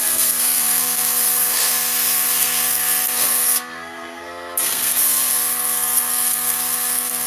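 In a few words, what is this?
airbrush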